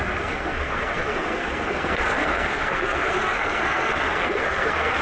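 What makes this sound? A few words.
stream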